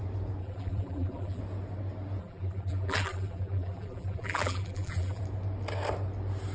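Three short crunching scrapes of cardboard packaging being handled, about a second and a half apart, the first the loudest, over a steady low hum.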